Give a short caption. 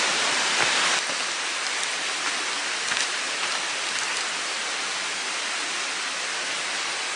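Steady rushing of a stream or creek, its loudness jumping suddenly up or down several times.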